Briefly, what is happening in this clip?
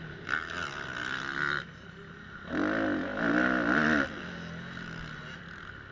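Motocross bike engine heard from on board, its pitch rising and falling over and over as the throttle is opened and shut around a dirt track, with several loud bursts of acceleration.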